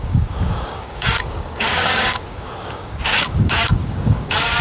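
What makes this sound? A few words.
impact driver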